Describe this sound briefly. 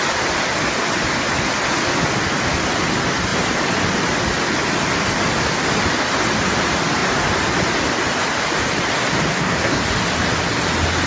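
Ottawa River floodwater pouring through the wide-open spillway of the Chaudière Falls hydro dam: a steady, loud rush of churning whitewater at high flood flow.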